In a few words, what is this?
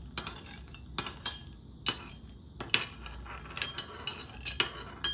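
spoon and bowl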